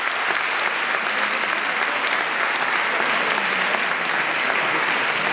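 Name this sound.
audience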